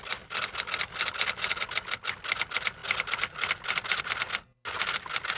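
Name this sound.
typing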